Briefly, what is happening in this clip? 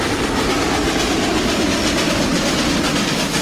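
A steam-hauled freight train of hopper cars rolling past on the rails with a steady rumble and clatter of wheels.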